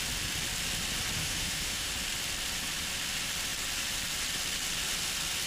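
Steady, even hiss of a flexwing microlight trike in flight: wind rush and its engine running at about 4,500 RPM, unchanging throughout.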